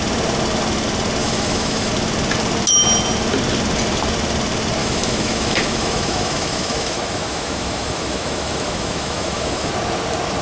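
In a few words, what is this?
metal tools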